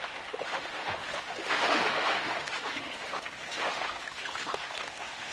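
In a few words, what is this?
water splashing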